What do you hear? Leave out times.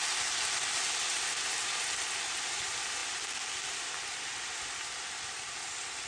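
Spinach leaves sizzling in a hot pan.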